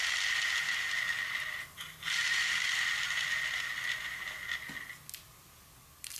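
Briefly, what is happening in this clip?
Arrow spinner whirring as an arrow tipped with a QAD Exodus broadhead spins on it, a spin test to see whether the broadhead spins true.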